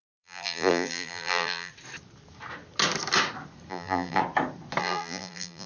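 Handling noise of a power cable being plugged into the back of a BenQ DLP projector: scattered clicks, knocks and rustles, the two sharpest close together about three seconds in.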